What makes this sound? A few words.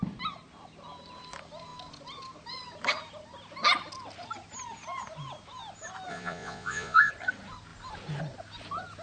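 puppy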